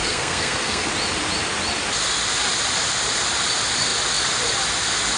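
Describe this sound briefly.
Shallow spring-fed stream running over stones, a steady rush of water.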